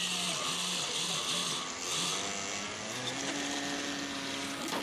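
Motor whine of radio-controlled model boats. A run of about five short pulses fills the first two seconds, then a steady tone rises slightly in pitch, and a sharp click comes near the end.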